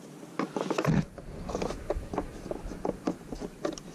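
Hard plastic pressure washer casing being handled: a series of short knocks, clicks and scrapes, with a louder clatter about a second in.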